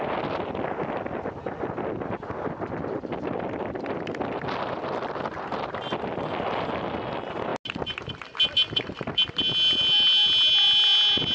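Wind buffeting the microphone over an outdoor football ground. After a sudden break about seven and a half seconds in, horns sound in repeated toots.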